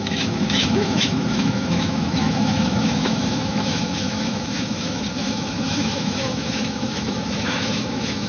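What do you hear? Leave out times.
Fried rice sizzling in a large steel wok while a metal spatula stirs and scrapes it, with frequent sharp clanks of the spatula on the pan.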